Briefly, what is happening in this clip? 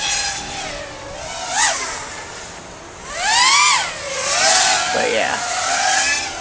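Electric motors and props of a 5-inch FPV quadcopter, mounted upside down as a pusher, whining in flight.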